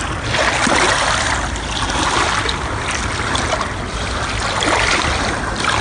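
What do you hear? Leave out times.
Small waves lapping on a pebble shore.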